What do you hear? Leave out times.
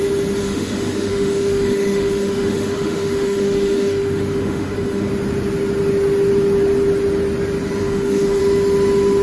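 CNC wood router production line running.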